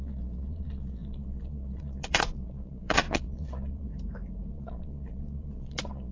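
A handful of sharp clicks and crackles from drinking from and handling a plastic water bottle, the clearest about two and three seconds in and a smaller one near the end, over a steady low hum inside a car.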